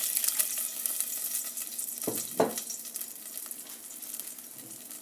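White wine sizzling and crackling as it hits hot olive oil and sautéed garlic in a saucepan, the sizzle gradually dying down. Two short knocks a little past two seconds in.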